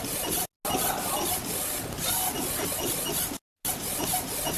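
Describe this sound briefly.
Small A4 flatbed inkjet printer printing, its print-head carriage shuttling back and forth with a steady mechanical whirr.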